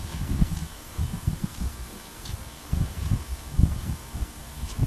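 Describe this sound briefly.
Carving knife shaving small slices off a wooden figure held in the hand, taking off bandsaw marks.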